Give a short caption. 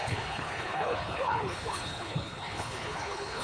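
A basketball bouncing on a hardwood gym floor in repeated scattered strikes, with indistinct voices, all echoing in a large gym.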